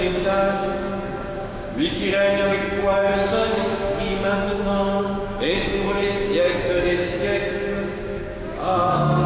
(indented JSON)
{
  "title": "Chartres, France - Mass in the Chartres cathedral",
  "date": "2017-08-05 18:45:00",
  "description": "An excerpt of of the mass in the Chartres cathedral. It's a quite traditional rite, as small parts are in latin.",
  "latitude": "48.45",
  "longitude": "1.49",
  "altitude": "163",
  "timezone": "Europe/Paris"
}